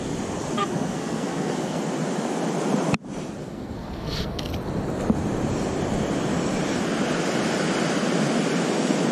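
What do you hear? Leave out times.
Surf washing up the beach, a steady rushing noise mixed with wind on the microphone.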